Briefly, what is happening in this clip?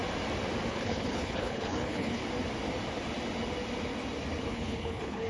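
A train running on the track: a steady rumble of wheels on rail.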